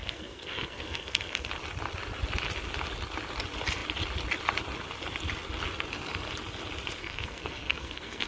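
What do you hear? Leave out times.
Bicycle tyres rolling over a gravel towpath: a steady crunching hiss dotted with many small crackles of stones, over a low rumble.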